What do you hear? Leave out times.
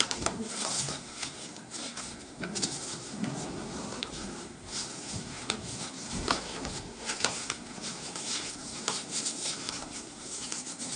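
Sheet of 80 g/m² office paper rustling and crinkling faintly as it is folded and creased by hand.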